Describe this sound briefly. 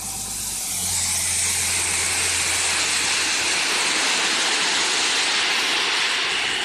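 Ten-wheel dump truck's engine running as the bed tips up.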